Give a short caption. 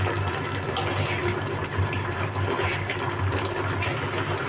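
Thick mango chutney syrup bubbling in a nonstick kadhai while a spatula stirs through it, over a steady low hum.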